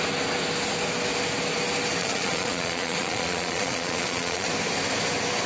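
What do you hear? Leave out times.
Road and engine noise heard inside a vehicle's cabin while it cruises on a highway.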